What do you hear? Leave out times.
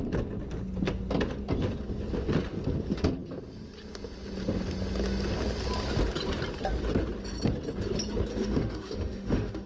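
Rear-loader recycling truck running, with the hydraulic cart tipper humming steadily as it lifts a recycling cart and tips it over the hopper. Recyclables clatter and crash into the hopper and plastic carts knock against the tipper.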